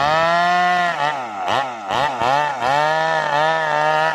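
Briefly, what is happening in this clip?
Maestro mini chainsaw's small two-stroke petrol engine cutting lengthwise through a sengon log.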